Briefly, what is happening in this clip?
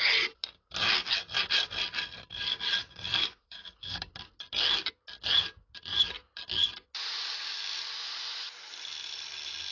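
Bench belt sander grinding the steel of a knife blank cut from an old saw blade, a steady grinding noise.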